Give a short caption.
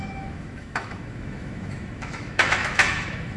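Ceramic plates knocking and clinking against the table as they are picked up and set down: three sharp knocks.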